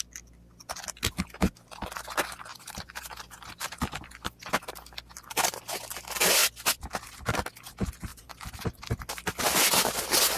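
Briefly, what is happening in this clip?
Prepreg carbon fiber fabric being handled, pressed down and trimmed by gloved hands.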